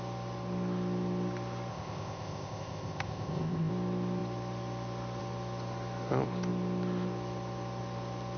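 Steady electrical mains hum from the soldering bench, louder for just under a second about every three seconds. There is a brief sharp click about six seconds in.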